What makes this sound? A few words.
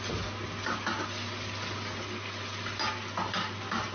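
juicer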